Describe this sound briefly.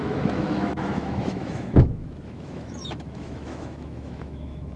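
Road noise from highway traffic passing by, with a rushing wind-like hiss on the microphone.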